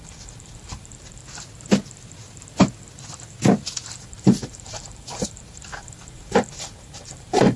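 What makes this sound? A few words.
objects handled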